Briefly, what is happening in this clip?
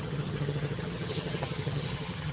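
Engine of a vintage two-wheeled walking tractor running steadily under load as it pulls a plough through the soil.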